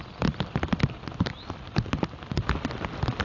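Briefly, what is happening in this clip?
Steady rain falling, a dense, irregular patter of individual drops.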